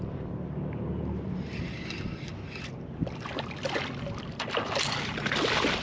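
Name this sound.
fish splashing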